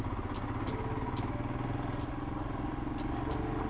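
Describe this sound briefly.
Motorcycle engine running steadily while the bike is ridden over a rough yard road, with a few scattered light clicks.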